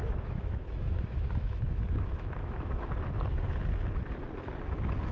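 Wind buffeting the microphone while riding, a steady low rumble, with small knocks and rattles from rolling over a rough, bumpy dirt road.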